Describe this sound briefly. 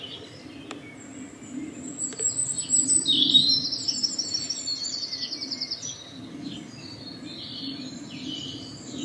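Dawn chorus: several songbirds singing in short, high, warbling and trilling phrases that overlap one another, over a steady low background rumble.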